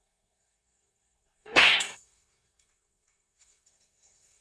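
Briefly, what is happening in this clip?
Hand slaps on the heads and backs of people squatting in a row.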